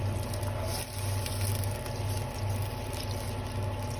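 Water pouring in a steady stream from a jug into a stainless steel pot of frying chicken thighs, splashing onto the meat and hot fat.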